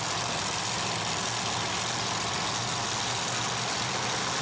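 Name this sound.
monster truck engine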